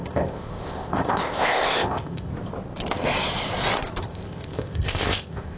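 A hand cutter slicing across a laminating film's release liner: two long scraping swishes, with a few light knocks of handling, the last near the end.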